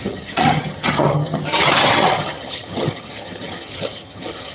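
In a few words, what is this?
wood lathe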